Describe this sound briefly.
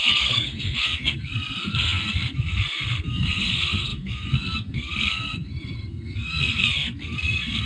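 Peregrine falcon nestlings begging for food while being fed: a near-continuous run of short, high, repeated calls, over a steady low rumble.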